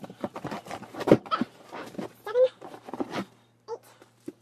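Shrink-wrapped packs of composition notebooks being handled and lifted out of a cardboard box: plastic crinkling and rustling with a run of knocks, the loudest about a second in. A short rising whine-like call comes about two and a half seconds in.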